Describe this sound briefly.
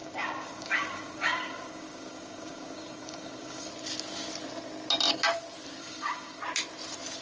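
Metal parts of an oil film strength tester being handled: soft scrapes.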